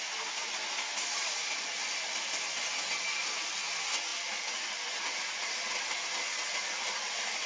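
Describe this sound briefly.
Large sawmill band saw running and cutting lengthwise through a wooden plank, a steady hiss of the blade in the wood.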